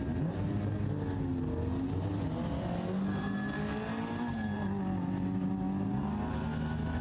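Rally car engines revving, their pitch rising and falling, with a second rally car driving close past about midway.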